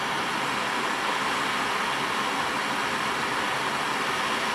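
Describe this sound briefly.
Hand-held gas torch burning with a steady hiss as it heats a leaking soldered copper pipe joint.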